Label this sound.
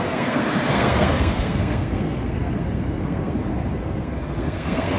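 ocean waves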